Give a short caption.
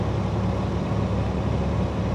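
Steady low hum of a fire engine's diesel idling.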